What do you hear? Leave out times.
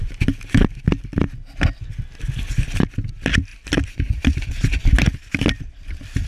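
English setter puppies licking and nosing at a peanut-buttered GoPro right against the microphone: a quick, irregular run of licks, knocks and scrapes on the camera housing.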